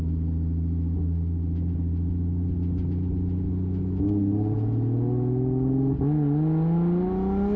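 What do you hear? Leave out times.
Single-turbo Toyota 2JZ inline-six running steadily at low revs.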